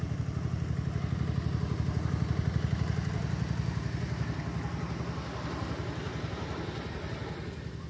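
Small engine of a ride-on miniature locomotive running steadily with a rapid, even pulsing beat as it hauls passenger cars. The sound cuts out completely for an instant near the end.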